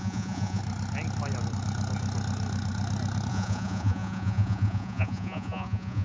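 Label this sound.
car engine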